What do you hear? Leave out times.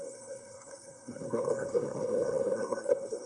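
A scuba diver breathing through a regulator underwater.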